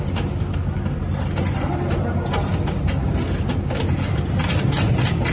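Metal coupling ring of a three-pin aviation (circular) connector being screwed by hand onto its panel socket, giving a string of small, irregular clicks and scrapes.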